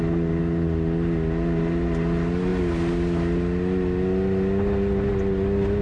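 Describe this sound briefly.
A vehicle engine running steadily while under way, its pitch rising and falling gently as the speed changes, over a low road-and-wind rumble.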